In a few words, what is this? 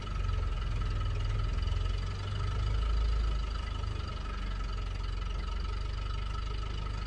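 diesel engine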